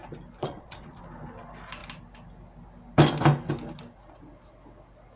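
Scattered light clicks and clinks of a plastic bathroom-rack shelf and its metal tube legs being handled during assembly, with a louder cluster of knocks a little past halfway.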